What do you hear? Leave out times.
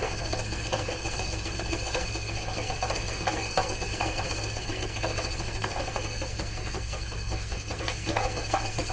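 Wooden treadle spinning wheel running steadily while plying yarn.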